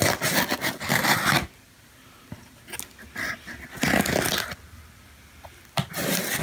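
Rustling and scraping of a padded paper mailer and a cardboard box being handled and shifted about, in three short bursts with a few sharp clicks between quiet gaps.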